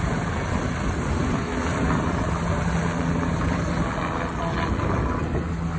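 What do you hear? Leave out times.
Helicopter flying close by: steady, loud rotor and engine noise.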